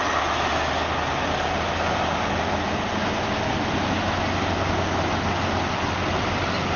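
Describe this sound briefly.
InterCity 125 High Speed Train pulling away: the diesel engine of the leading Class 43 power car drones as it passes.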